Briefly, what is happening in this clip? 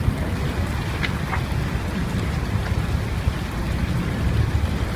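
Water of a concrete fountain pool spilling over stepped ledges, a steady pattering splash and trickle, with a few faint clicks.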